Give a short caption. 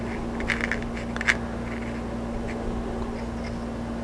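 Light clicks and small scraping from a glue bottle's nozzle and a small cockpit backrest part being handled while glue is run on, over a steady low hum.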